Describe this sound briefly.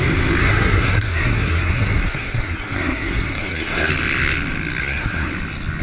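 Honda CRF450 single-cylinder four-stroke motocross engine at race pace, heard from the bike's own camera.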